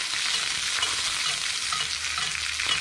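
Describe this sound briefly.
Trout frying in hot oil in a cast-iron skillet: a steady sizzle with small crackling pops scattered through it.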